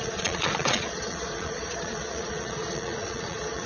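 A few quick spritzes from a pump bottle of Fix+ setting spray, clustered about half a second in, followed by faint room tone.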